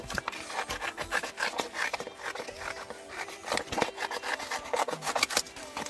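Scissors cutting through paper in a quick, uneven run of crisp snips, with the sheet rustling as it is turned.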